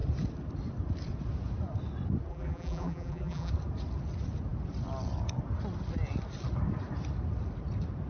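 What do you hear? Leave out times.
Steady low rumble with scattered small clicks and rustles of spinach plants being dug out of soil with a hand trowel and dropped into a plastic basket.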